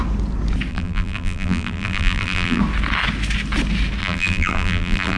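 Maltese puppies play-fighting on a foam play mat: irregular scuffling and rustling of paws and bodies, with one brief high squeak about four and a half seconds in.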